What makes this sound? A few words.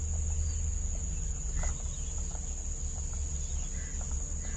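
insect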